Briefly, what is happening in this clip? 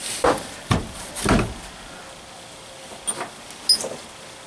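Scattered light clicks and taps of a Delco CS-130 alternator being handled and its housing bolts fitted on a workbench.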